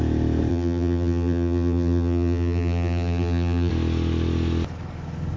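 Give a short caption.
Dinghy outboard motor running steadily at speed, a constant engine drone.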